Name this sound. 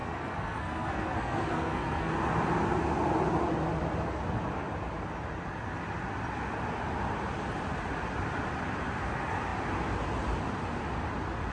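road traffic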